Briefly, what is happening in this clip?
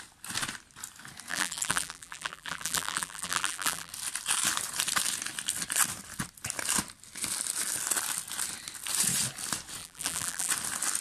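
Bubble-lined padded paper envelope being torn open by hand: irregular, continuous crinkling and crumpling of the paper and bubble-wrap lining, with some tearing and brief pauses.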